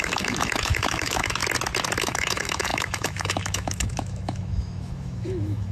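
Audience clapping: a dense, irregular patter of claps that thins out and dies away about two and a half to three and a half seconds in.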